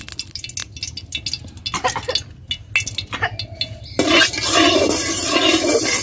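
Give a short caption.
Metal cooking sounds from a steel karahi: scattered light clinks and taps.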